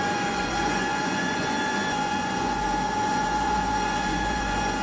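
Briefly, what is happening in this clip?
Steady whine of a running aircraft turbine: a constant high tone over an even rumbling hiss that does not change.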